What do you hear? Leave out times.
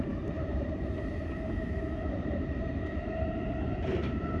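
JR East E233-series Chuo Rapid Line electric train running steadily at speed, heard from inside the front cab. There is a constant rumble of wheels on rail, a steady whine of several tones over it, and a few sharp clicks.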